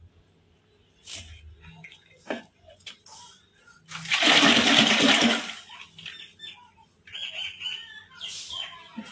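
Buttermilk sloshing in a clay churning pot as a hand swirls through it to gather the butter. One loud swish lasting about a second and a half comes midway, with small splashes and knocks before and after.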